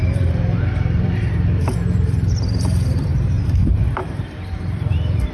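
Outdoor park ambience: a steady low wind rumble on the microphone, with faint bird chirps and a few soft knocks from the wooden rungs of a rope climbing ladder as it is climbed.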